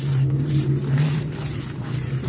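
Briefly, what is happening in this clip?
A steel spoon scrapes over a paratha on a hot tawa, spreading oil, in short irregular strokes, with the oil sizzling. A steady low hum runs underneath.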